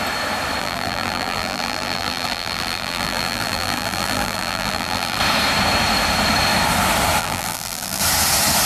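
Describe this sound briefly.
DR class 86 steam tank locomotive running a train into a station, its running noise growing steadily louder as it nears.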